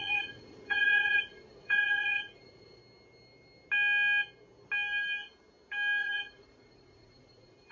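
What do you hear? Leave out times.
Fire alarm horns sounding the temporal-three evacuation pattern, repeated groups of three shrill beeps with a pause between groups: the system in alarm after a smoke detector tripped.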